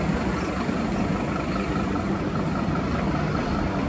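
Steady, distant engine rumble with a faint constant hum, unchanging throughout.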